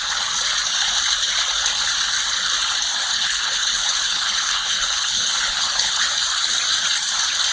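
Running water of a woodland stream: a steady, even rush with no change in strength.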